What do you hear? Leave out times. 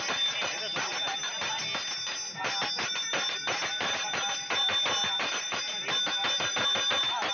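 Puja hand bell rung rapidly and continuously, its high ringing tones held throughout, with voices faintly beneath.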